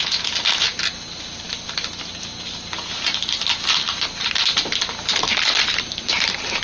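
Christmas wrapping paper crinkling and tearing as a dog chews and pulls at it, in bursts of quick crackles with a quieter lull about one and a half seconds in.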